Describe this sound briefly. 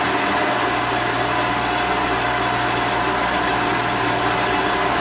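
1954 Shopsmith in drill-press mode running steadily, its motor giving a constant hum with a high, even tone, while a Forstner bit is fed down into a wooden bass body to bore out a cavity, with faint cutting sounds now and then.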